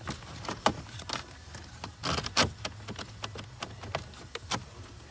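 Clicks, taps and scrapes of a new pleated cabin air filter being slid into its plastic housing behind the glovebox, with louder knocks about a half and two seconds in. A low steady hum runs underneath.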